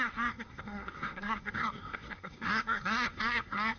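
A flock of domestic ducks quacking as they walk, a steady run of short quacks from several birds that grows louder and busier about two and a half seconds in.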